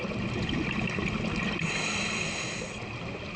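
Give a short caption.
A scuba diver breathing through a regulator, heard underwater.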